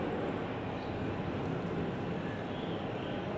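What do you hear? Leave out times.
Jet airliners landing, a steady, loud rush of turbofan engine noise. First an Airbus A319 with IAE V2500 engines on final approach and rolling out, the noise swelling as it touches down.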